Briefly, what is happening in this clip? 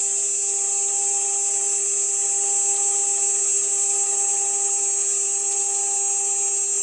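CNC router spindle spinning a 3 mm carbide endmill at 12,000 RPM, milling half-inch polycarbonate: a steady high whine with a hiss of cutting.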